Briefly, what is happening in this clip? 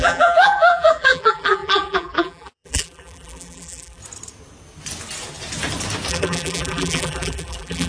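A person laughing in a quick run of bursts that fall in pitch. After a sharp click comes a steady, quieter rustling and scraping noise.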